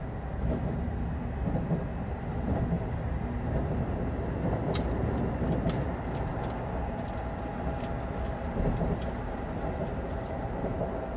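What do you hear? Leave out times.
Keio 9000 series commuter train heard from inside motor car Deha 9153: its Hitachi IGBT inverter and traction motors whine.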